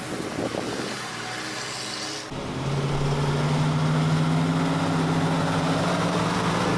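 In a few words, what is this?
vehicle engine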